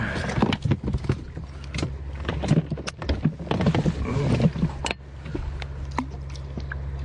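Knocks and clatter of handling aboard an inflatable boat with an aluminium floor: a freshly caught fish being put into a plastic cooler and fishing gear picked up off the floor. From about four and a half seconds in, the handling sounds fade and a steady low hum is left.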